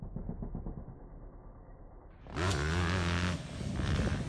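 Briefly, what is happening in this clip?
Yamaha YZ250F four-stroke single-cylinder motocross bike revving hard in two passes, its pitch climbing and dropping as the throttle goes on and off over the jumps. Each pass cuts off suddenly, with a fainter engine sound between them.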